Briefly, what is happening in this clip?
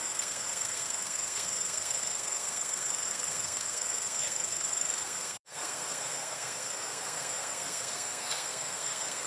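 Insects chirring in a steady, high-pitched trill that pauses briefly now and then.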